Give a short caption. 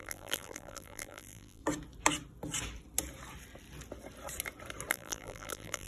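A spoon stirring thick cream sauce with wilted spinach in a pot: wet squelching and irregular clicks of the utensil against the pot.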